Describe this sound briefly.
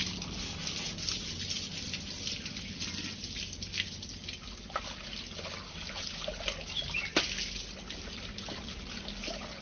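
Water running from an outdoor tap and splashing onto hands and a new unglazed clay pot as it is rinsed clean of its salt scrub.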